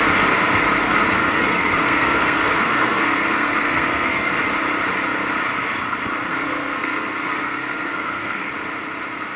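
Yamaha WR450F dual-sport motorcycle's single-cylinder four-stroke engine running at a steady speed, with wind and road noise, fading out gradually.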